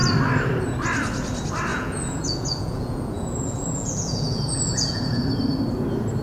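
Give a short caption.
Birdsong.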